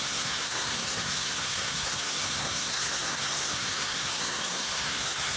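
Water fountain running: falling water splashing steadily into its basin.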